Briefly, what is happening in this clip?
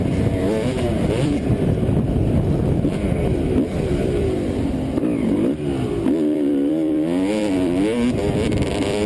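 2007 Suzuki RM 250's two-stroke single-cylinder engine under hard riding, its pitch repeatedly rising and falling as the throttle is opened and closed and the bike shifts through the gears.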